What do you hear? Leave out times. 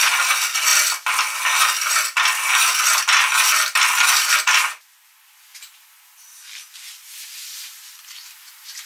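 Metal meat grinder chewing through a silicone pop-it toy.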